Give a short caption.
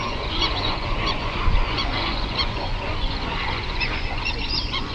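A large flock of flamingos honking and chattering, a dense, unbroken mass of many overlapping short calls.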